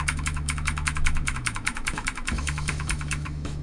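A computer keyboard's Delete key tapped rapidly and repeatedly during boot to enter the BIOS setup. The clicking stops shortly before the end.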